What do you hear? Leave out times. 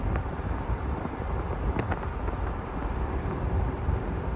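Loud, steady low rumble of outdoor noise, with a few faint clicks.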